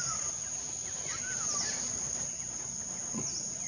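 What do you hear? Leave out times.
Steady high-pitched insect drone.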